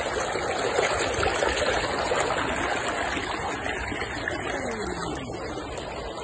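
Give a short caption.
Fast-flowing brown floodwater rushing and churning, swirling around a person's legs as they stand in it.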